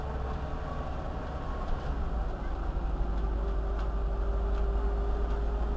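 Irisbus Citelis 18 articulated city bus idling at a standstill: a steady low engine rumble, with a faint steady whine that grows clearer about two seconds in.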